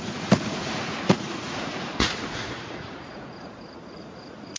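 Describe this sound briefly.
Fireworks display: aerial shells going off in sharp bangs, about a dozen at irregular intervals, over a continuous rushing noise.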